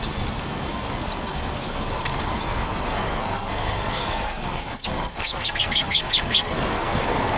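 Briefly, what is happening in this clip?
Small songbirds chirping.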